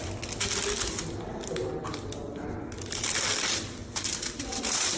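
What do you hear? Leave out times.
Sheets of hair-colouring foil crinkling and rustling in short, irregular bursts as they are laid under a section of hair, painted with product and folded.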